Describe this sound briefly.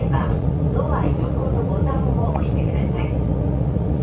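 ET122 diesel railcar heard from inside, running along the line with a steady rumble of engine and wheels on rail.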